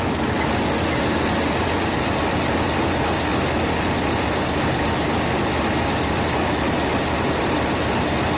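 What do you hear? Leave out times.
Diesel locomotive engine running steadily, loud and heard close up beside its cylinder heads and fuel lines.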